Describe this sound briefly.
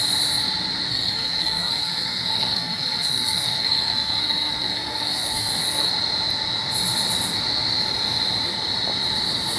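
Dusk chorus of crickets: a steady high trill.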